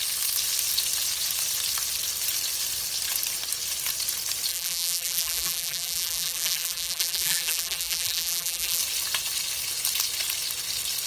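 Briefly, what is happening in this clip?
Strips of meat sizzling steadily in a hot frying pan, with a wooden spoon stirring them and knocking against the pan now and then.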